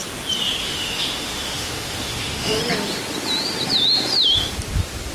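Birds calling over a steady outdoor hiss: scattered short chirps and whistles, with a louder run of warbling notes that slide up and down about three and a half to four seconds in. A brief low rumble follows.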